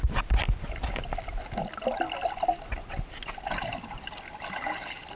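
Muffled underwater gurgling and bubbling of moving water, with a few knocks in the first second.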